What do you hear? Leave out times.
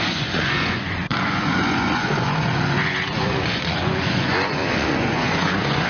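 Several motocross bikes racing on a dirt track, their engines revving hard and falling away in overlapping rising and falling notes as they pass.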